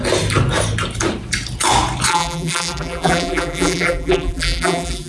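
Close-up biting and chewing of a raw long bean: a run of crisp crunches, strongest about one and a half to two and a half seconds in.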